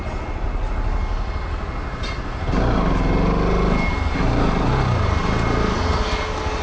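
Bajaj Pulsar RS200 motorcycle's single-cylinder engine running as the bike rolls slowly, its note getting louder and rising and falling in pitch for a few seconds from about two and a half seconds in.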